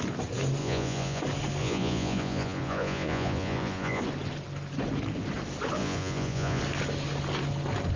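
A boat engine idling with a low steady hum that drops out briefly a few times, with water noise and scattered small knocks and splashes.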